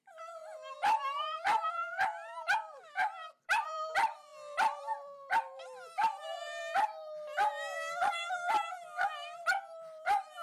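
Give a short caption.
Border Terriers howling in long, drawn-out notes, with frequent short barks cutting in. The howling breaks off briefly a few times and starts again.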